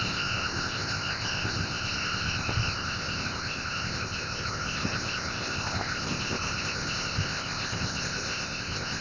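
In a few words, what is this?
hiss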